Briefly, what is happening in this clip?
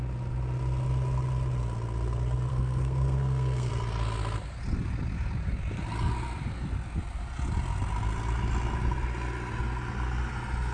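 JCB 3DX backhoe loader's diesel engine running while it works the front loader bucket in a soil pile.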